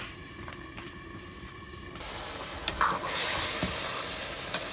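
Fish curry cooking in a wok over a wood fire: about two seconds in, a loud, even hissing sizzle starts as the lid comes off. A steel ladle stirs the curry and knocks against the wok a few times.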